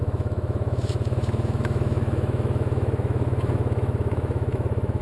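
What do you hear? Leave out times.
Honda ATV engine running steadily as it rides along a dirt trail, with a few short clicks and knocks from the trail and brush.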